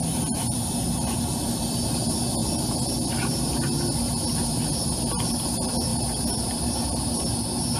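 Steady outdoor ambience: a continuous high-pitched insect drone, with a low steady hum and rumble underneath and a few faint ticks.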